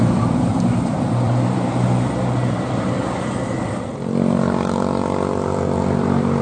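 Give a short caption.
Tour coaches passing close by with their diesel engines running.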